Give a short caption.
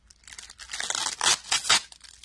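Plastic deli cup lid, wrapped in clear plastic film, being pried and pulled off by hand.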